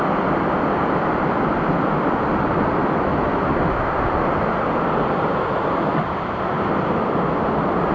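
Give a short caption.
Steady rushing roar of a waterfall cascading down a rock face and splashing into a pool.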